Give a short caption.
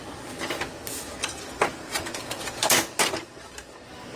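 Plastic casing of a Canon iP2770 inkjet printer being pried open: irregular sharp clicks and snaps of the plastic catches and parts.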